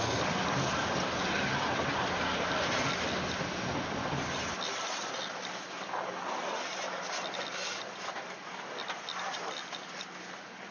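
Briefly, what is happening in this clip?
Metre-gauge freight train of loaded grain wagons rolling past close by: steel wheels clicking and clanking over the rail joints, with many sharp metallic clinks.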